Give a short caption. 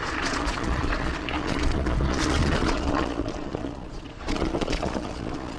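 Giant Fathom 2 mountain bike rolling along a dirt singletrack trail: steady tyre noise with frequent small clicks and rattles from the bike over the ground, and a faint steady hum underneath.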